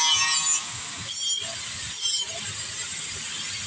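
Angle grinder grinding the steel of an iron folding door, its disc whining and screeching against the metal, then lifted off the steel just under a second in and left running free with a steady high whine.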